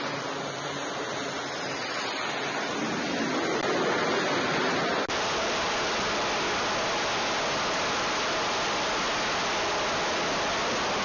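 Steady roar of jet engines on an aircraft carrier's flight deck. About five seconds in it cuts to a louder, even roar as an F/A-18 runs on the catapult.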